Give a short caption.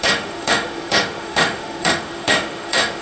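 Hand hammer striking a glowing wrought iron hammer blank on a steel anvil.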